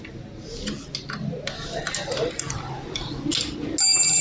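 Light metal clicks and taps of spanners working the 10 mm nut and bolt on a Honda CG125's front drum-brake arm as it is loosened. About three and a half seconds in comes a loud metal clink that rings briefly.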